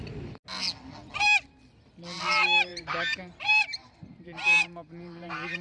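Domestic geese honking, loud repeated calls about one to two a second, some of them drawn out. It starts about half a second in, after a short stretch of steady background noise that cuts off abruptly.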